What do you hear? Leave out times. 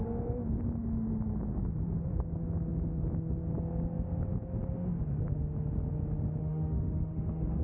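Suzuki GSX-R's inline-four engine under way, with wind rushing past.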